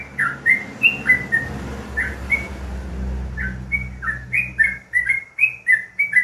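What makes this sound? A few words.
bulbul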